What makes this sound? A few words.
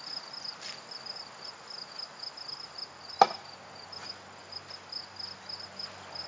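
machete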